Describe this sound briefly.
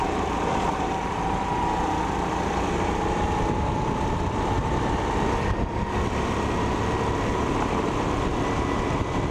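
270 cc four-stroke kart engine running hard through a lap, heard from the driver's seat.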